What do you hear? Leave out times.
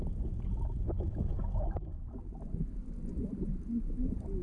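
Muffled underwater rumble and water movement heard through a camera submerged just below the surface.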